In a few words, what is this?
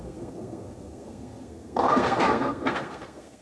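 bowling ball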